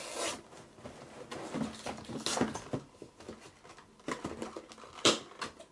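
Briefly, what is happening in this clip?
Cardboard toy boxes being handled and picked at: scattered scratches, rustles and taps.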